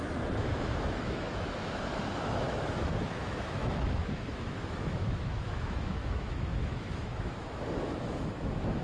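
Ocean surf surging and foaming against a rock ledge, a steady wash, with wind rumbling on the microphone.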